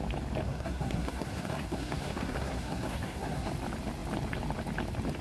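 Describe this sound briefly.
Battered banana fritters deep-frying in plenty of hot oil in a pan: a steady bubbling sizzle, dotted throughout with small crackles and pops.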